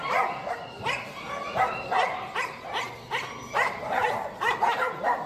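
Caged pet-market animals calling: a dense chorus of short calls that fall in pitch, several a second and overlapping.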